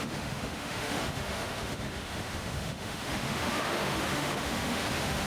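Water rushing down a water slide chute and splashing around a child sliding through it, a steady loud rush.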